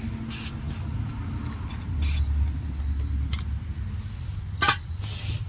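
A few short hisses of aerosol penetrating oil being sprayed onto a rusty suspension bolt, with a sharp click about four and a half seconds in.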